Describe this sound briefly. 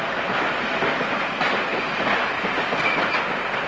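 InterCity coaches rolling past: a steady rumble with the clatter of wheels over rail joints.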